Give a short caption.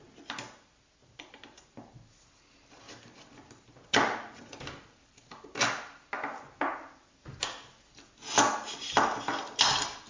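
Rusty steel sockets being slid off a metal socket rail and set down one by one on a work mat: a string of sharp metal clicks and clacks.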